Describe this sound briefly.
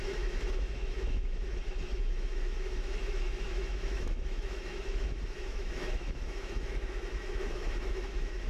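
Car driving away fast.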